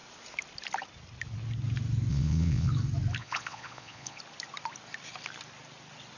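Water trickling and dripping in small scattered splashes, with a loud low rumble from about a half to three seconds in.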